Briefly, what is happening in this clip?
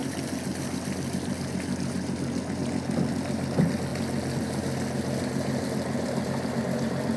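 Crab boat's diesel engine running steadily as the boat leaves its berth.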